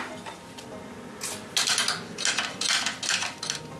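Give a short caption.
Steel buggy seat irons and wooden seat parts being handled and set in place.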